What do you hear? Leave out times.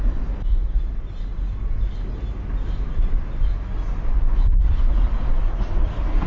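Wind buffeting the microphone outdoors.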